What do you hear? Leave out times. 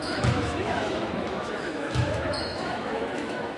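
Gymnasium crowd voices and a basketball bouncing on a hardwood court, with the ball's knocks echoing in the hall.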